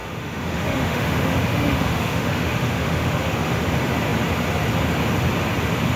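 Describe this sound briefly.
Steady low rumble with a hiss over it, the running machinery of the docked SS Badger car ferry.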